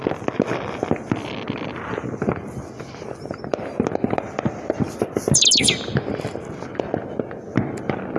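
Fireworks going off: many sharp, irregular pops and bangs, some in quick clusters, with a brief falling whistle about five and a half seconds in.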